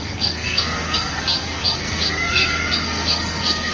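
A bird calling a rapid, even series of short, high chirps that fall in pitch, about three a second. Fainter, lower whistled notes sound behind them.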